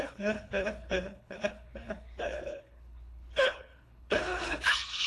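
A man crying: a quick run of short sobs, then a louder, drawn-out wail over the last second and a half.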